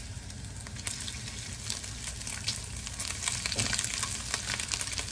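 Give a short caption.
Bacon strips sizzling and crackling in a frying pan over a gas flame as they fry toward crisp.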